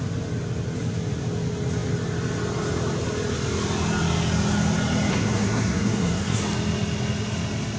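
A motor engine's steady low hum, growing louder about three and a half seconds in and easing off near the end.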